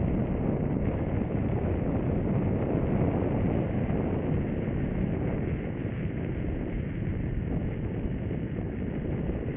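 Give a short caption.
Steady rushing wind noise on the microphone of a rider moving along an asphalt road on a KingSong KS16X electric unicycle, mixed with the rolling noise of the wheel.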